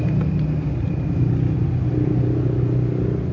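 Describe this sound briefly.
An engine running steadily, a low drone.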